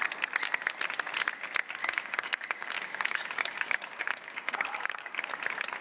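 Audience applauding: many people clapping at once in a dense, irregular patter.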